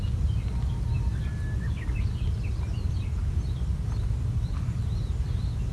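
Small birds chirping with many short, quick calls over a steady low outdoor rumble.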